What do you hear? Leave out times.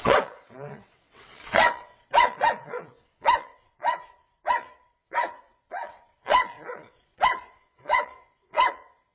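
German Shepherd-type dog barking repeatedly.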